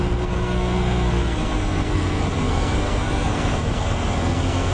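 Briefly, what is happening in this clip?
Polaris off-road buggy engine running under load, its pitch rising and falling again and again as it is driven and revved.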